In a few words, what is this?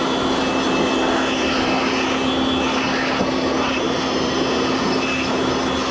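electric motor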